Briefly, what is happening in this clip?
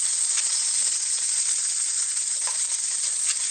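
Lamb shanks sizzling steadily as they brown in a cast-iron Dutch oven over hot coals, with a few scattered clicks and scrapes of metal tongs turning them in the pot.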